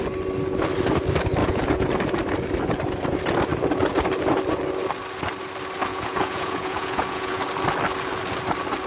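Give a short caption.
Outboard motor of a small jon boat running steadily at cruising speed, with wind rushing over the microphone. The sound dips briefly a couple of times.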